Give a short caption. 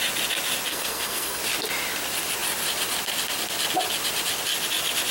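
Mechanical pencil scratching on a painted card in many short, quick strokes.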